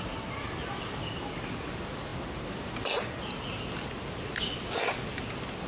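Orange tabby cat sneezing twice, two short sharp sneezes about two seconds apart.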